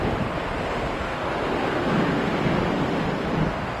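Whitewater rapid churning steadily around the raft: a continuous rushing, turbulent water noise with no let-up.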